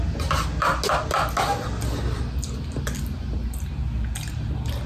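A metal spoon clicking and scraping against a food cup while scooping pasta. There is a quick run of about five sharp clicks about half a second in, then scattered single clicks.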